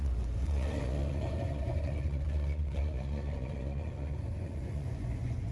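Engine exhaust of classic Chevrolet trucks, a 1960s Chevrolet Suburban and then a late-1960s C10 pickup, rolling slowly past: a loud, steady low rumble with no hard revving.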